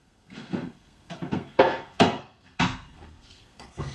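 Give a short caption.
Wooden kitchen cabinet doors being opened and shut and things handled at the counter: a string of about a dozen sharp knocks and clatters, irregularly spaced.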